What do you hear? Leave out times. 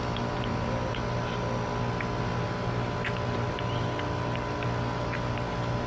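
Steady outdoor background noise: a low hum with a thin higher tone running through it, dotted with irregular short high ticks. This is the background noise that denoising strips from the rest of the recording.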